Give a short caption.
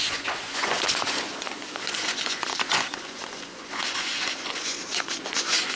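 Crinkly rustling and scattered sharp clicks from someone moving about and handling things close to the microphone.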